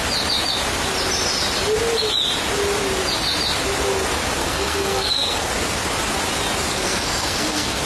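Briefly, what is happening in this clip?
Animal calls over a steady hiss: short high chirps, often in quick groups of three or four, scattered throughout.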